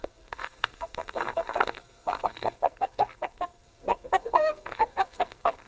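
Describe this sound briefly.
Chickens clucking.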